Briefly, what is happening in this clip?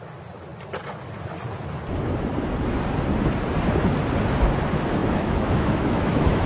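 Rushing glacial meltwater mixed with wind on the microphone.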